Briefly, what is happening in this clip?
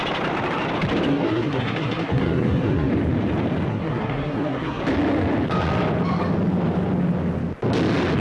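Dense, continuous battle gunfire of rifles and machine guns, with a few brief breaks, heard through the dull, narrow sound of an old film soundtrack.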